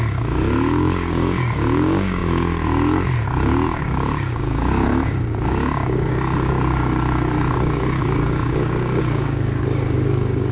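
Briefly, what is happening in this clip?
Motor trike engine running steadily at a constant loud level.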